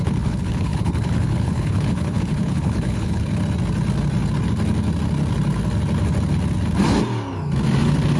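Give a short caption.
A dragster's Ford 427 SOHC "Cammer" V8 running at idle through open exhaust headers.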